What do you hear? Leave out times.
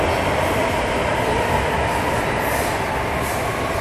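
AS-14 metro train running through a tunnel into a station, heard from inside the car: a steady rumble and rolling noise that eases off slowly as the train slows.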